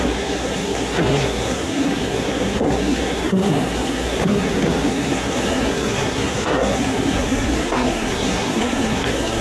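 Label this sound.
dishes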